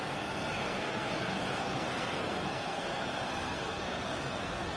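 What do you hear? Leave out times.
Hand-held propane torch burning with a steady rushing noise, its flame played into a PVC pipe cast in a concrete wall to heat it until it softens and breaks loose.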